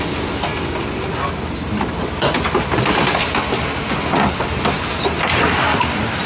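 Loaded tipper truck's diesel engine running low and steady, with a string of sharp metallic clanks and knocks from about halfway through.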